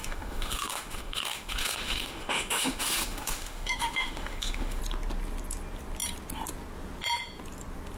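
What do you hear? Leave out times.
Close-up eating sounds of soy-marinated raw crab being bitten and chewed.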